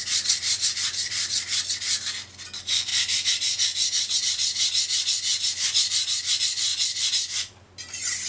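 Steel kitchen knife blade, a small bunka knife, being sharpened on a wet whetstone: quick, even back-and-forth scraping strokes, several a second. The strokes break briefly about two seconds in and stop near the end after two short last strokes.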